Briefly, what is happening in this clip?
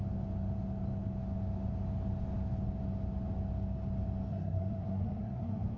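Van Hool new AG300 articulated bus under way, heard from inside the passenger cabin: the DAF PR228S six-cylinder diesel runs with a steady hum. A drivetrain whine over it rises slowly in pitch.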